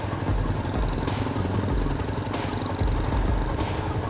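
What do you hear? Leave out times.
Motorcycle engine idling steadily.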